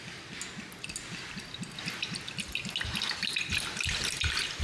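Liquid tonic poured from a bottle into a ceramic mug: a stream of small, irregular splashes and glugs that grows louder about two seconds in.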